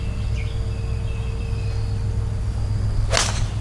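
A 4-iron striking a golf ball off the tee: one sharp crack about three and a half seconds in, over a steady low background rumble.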